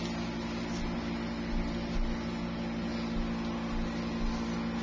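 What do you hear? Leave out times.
A steady machine hum with several fixed tones, with a few brief knocks and rustles from hands moving in a cloth-lined cardboard box.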